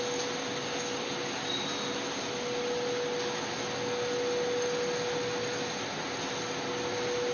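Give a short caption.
An 8-colour full-rotary central-impression letterpress running in production, printing laminated tube labels: a steady mechanical whir with a clear, constant hum.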